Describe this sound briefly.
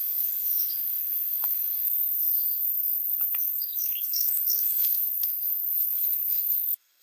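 Tropical forest ambience.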